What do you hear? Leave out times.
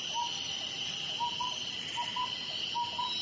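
Borneo tropical rainforest ambience: a continuous high insect drone at two pitches, typical of cicadas and crickets.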